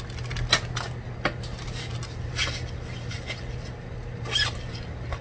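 Paper and packaging being handled: light rustling with scattered small clicks and taps, a few a little louder, over a steady low hum.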